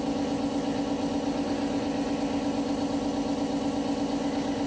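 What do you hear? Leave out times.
Steady, loud engine-like motor hum at an unchanging pitch.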